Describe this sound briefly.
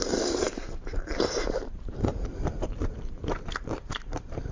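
Close-up mouth sounds of eating raw marinated mantis shrimp: shells crunching between the teeth, wet biting and chewing, and sucking at the shell.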